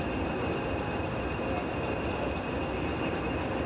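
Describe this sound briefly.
Class 20 diesel locomotive D8001 running light under power: its English Electric V8 engine drones steadily over a high turbocharger whistle.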